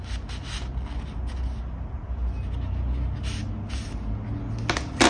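Handling noise from a Sony ICD-TX660 voice recorder being slid into its soft carrying sleeve: several soft rubbing and brushing sounds. Near the end come two sharp clicks close together, the loudest sounds.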